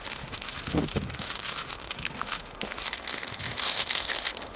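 Close-up biting and chewing of a caramel chocolate bar: a dense, crackly run of crunches right at the mouth.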